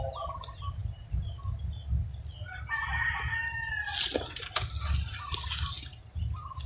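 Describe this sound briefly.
Several drawn-out animal calls at intervals, wavering in pitch.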